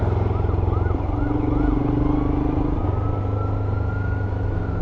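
Royal Enfield Himalayan's single-cylinder engine running steadily under way. Over it come a quick series of short chirping tones, about three a second, then one long, slowly rising high tone from about two seconds in.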